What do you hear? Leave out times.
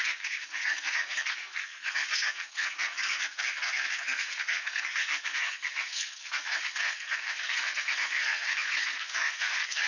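A crowd of mallard ducks quacking continuously, many birds calling over one another with no break.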